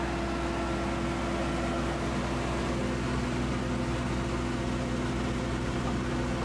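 An engine idling steadily, then cutting off abruptly near the end.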